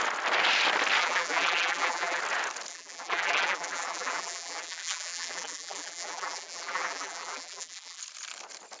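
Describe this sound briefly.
Asphalt shingles being scraped and torn off a roof in rough bursts, with two single sharp knocks.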